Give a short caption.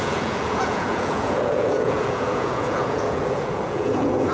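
Low, honking bird calls in three bouts.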